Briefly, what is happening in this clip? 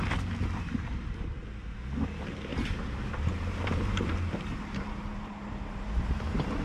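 Jeep Wrangler crawling slowly over a rocky trail toward the microphone: its engine runs with a low steady hum that grows louder as it nears.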